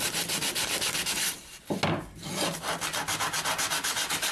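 Sandpaper rubbed by hand over an old wooden hand-saw handle, in quick rasping back-and-forth strokes, about six a second. The strokes pause briefly about two seconds in, with a single sharp knock, the loudest sound.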